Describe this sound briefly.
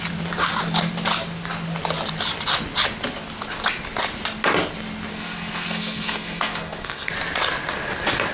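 Distress ink pad dabbed and rubbed repeatedly along the edges of paper cutouts: a quick run of light taps and scuffs.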